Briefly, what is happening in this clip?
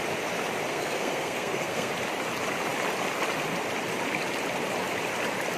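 Shallow rocky stream running over boulders in small rapids: a steady rushing of water.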